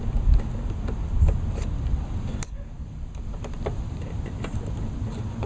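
A socket on a long extension turning a 1/4-inch bolt on a lawnmower's belt guard: scattered, irregular metal clicks and taps, the sharpest about two and a half seconds in, with two low thumps near the start, over a steady low rumble.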